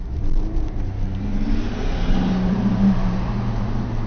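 Ferrari F430's stock V8 exhaust as the car accelerates past, the revs climbing to their loudest about two to three seconds in and then holding steady. Heard from inside another car.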